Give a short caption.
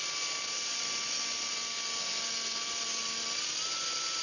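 Pneumatic die grinder running with a high whine and a hiss of exhaust air as it radiuses the edges of holes in an aluminium rib.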